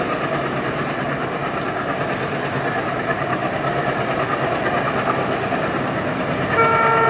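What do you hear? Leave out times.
ALCo WDM 3D diesel locomotive (16-cylinder ALCO 251 engine) with its engine chugging rhythmically as it hauls a passenger train, growing louder as it approaches.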